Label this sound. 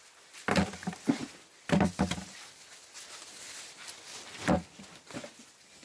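bucket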